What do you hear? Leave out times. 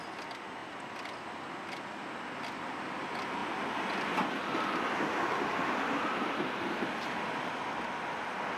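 Tatra T2 tram pulling away from a stop and passing close by.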